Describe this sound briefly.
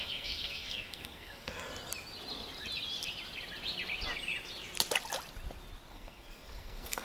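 Small birds singing, a busy run of high, quick chirps and warbles.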